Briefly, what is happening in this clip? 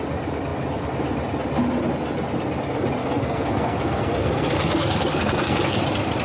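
British Rail Class 26 diesel locomotive D5314 drawing in past the platform, its Sulzer six-cylinder diesel engine running.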